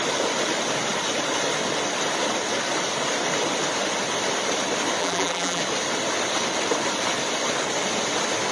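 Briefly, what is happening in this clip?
Steady rush of a waterfall cascading over rocks: an even, unchanging hiss of falling water.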